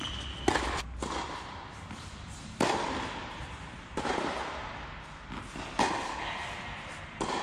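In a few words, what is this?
tennis ball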